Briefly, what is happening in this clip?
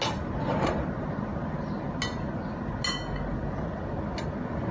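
A fork clinking on a plate and a drinking glass knocking on the table: scattered light clinks at uneven intervals, a few ringing briefly.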